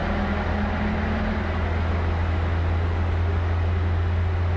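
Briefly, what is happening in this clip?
Scania L113 bus's 11-litre engine running loud, heard from inside the cabin over road noise.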